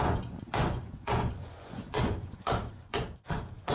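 Axe chopping into a hewn wooden ox-yoke beam, notching out wood between saw cuts: a steady run of sharp knocks, about two blows a second.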